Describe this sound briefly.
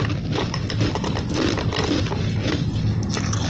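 Chunks of frosty, snowball-like ice bitten and chewed close to the mic, giving irregular clusters of crisp crackling crunches.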